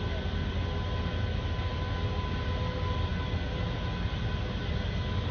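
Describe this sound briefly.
Demolition excavator with a hydraulic shear attachment running: a steady, loud diesel and hydraulic drone with a few high steady tones over it, without clear impacts.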